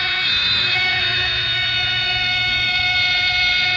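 Brazilian football commentator's drawn-out goal cry, 'gooool', held on one high, steady note, dipping slightly in pitch near the end.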